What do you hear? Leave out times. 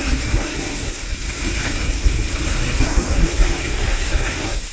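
Hardtail mountain bike rolling fast down a dirt and gravel trail: tyre roar and bike rattle under steady wind rush on the camera's microphone, with a few sharp knocks from bumps.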